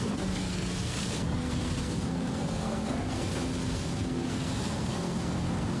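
Motorboat engine running at speed, the boat underway with a steady engine note that shifts slightly higher about a second in, under heavy wind buffeting the microphone and water rushing past the hull.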